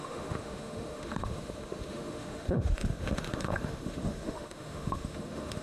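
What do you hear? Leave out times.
Turbulent water and bubbles heard through an underwater camera: irregular sloshing and rumbling surges with scattered knocks.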